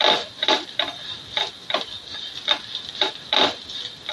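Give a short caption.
Spatula clicking and scraping against the pan while sautéing sliced onions and cumin seeds.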